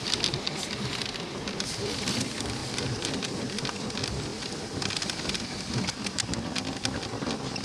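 Dog sled running over packed snow behind a husky team: a steady rushing, scraping noise from the runners, with many small sharp clicks and crunches throughout.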